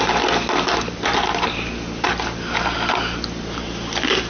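Crunching on crispy fried bow-tie pasta chips: a quick run of sharp crackles in the first second or so, then scattered ones.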